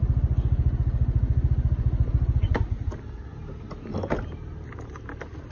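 Small motorbike engine running with a steady fast low pulse as the bike stops, then cutting off suddenly with a click about two and a half seconds in as it is switched off. A few faint clicks and knocks follow.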